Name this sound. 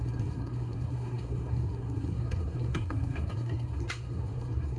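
hum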